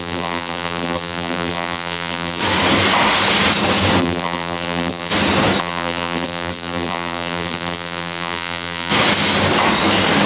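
Industrial machinery running steadily: an even rushing noise with a low hum and irregular light rattling, from the drive of a stainless-steel vessel with a blade over its bottom outlet.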